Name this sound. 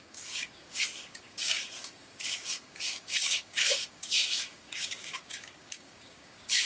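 trowel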